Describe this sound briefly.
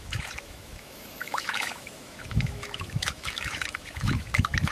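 Hands digging and squelching in wet river mud and shallow water, with irregular small splashes and drips as freshwater clams are pulled out of the mud.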